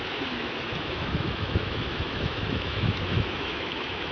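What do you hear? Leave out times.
Brown floodwater rushing over a submerged road and past the railing posts, a steady rushing noise.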